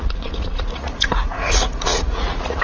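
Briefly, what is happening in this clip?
Close-miked eating of spicy braised abalone and thick fried rice noodles: wet chewing and biting, with utensils scraping on the shells and dishes.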